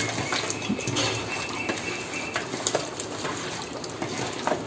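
Wet squelching and irregular soft clicks of a bare hand kneading raw chicken pieces in a thick masala marinade in a bowl.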